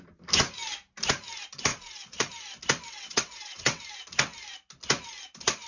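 Cordless Milwaukee M18 Fuel framing nailer firing 21-degree plastic-collated nails into stacked lumber, about ten sharp shots at roughly two a second, each followed by a short falling whine. The nailer is cycling rapidly with its converted 21-degree magazine.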